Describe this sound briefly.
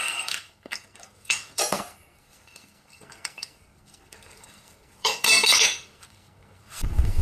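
Cordless electric ratchet turning the screw of a ball joint press to push a cap out of a front axle shaft U-joint.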